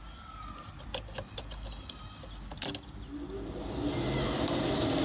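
Small plastic clicks as a relay is handled and pushed into the fuse box, then a sharp click about three seconds in, after which the Chevrolet Orlando's electric radiator cooling fan starts and spins up with a rising whine, growing louder. The fan runs constantly whenever the ignition is on: the fault being traced, which began after an engine wash.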